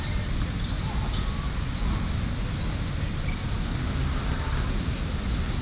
NATIONAL TAIWAN UNIVERSITY COLLEGE OF MEDICINE - Basketball and Tennis
Basketball, Tennis, Environmental Noise, Sony PCM D50 + Soundman OKM II
Zhongzheng District, 仁愛林森路口, 6 August, 18:22